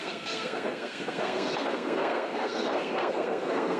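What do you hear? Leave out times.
Lockheed U-2's jet engine running at idle: a steady rush of engine noise with a faint high turbine whine over it.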